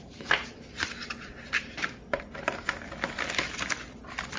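Paper booklet and clear plastic bag rustling and crinkling as they are handled and lifted from a cardboard box, with scattered light clicks and taps.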